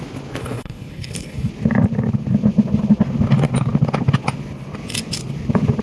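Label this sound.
furniture assembly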